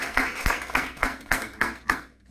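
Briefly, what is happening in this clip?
Audience clapping.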